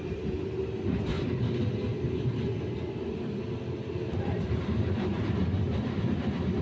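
Tram in motion heard from inside the car: a steady low rolling rumble with a few light clicks and rattles.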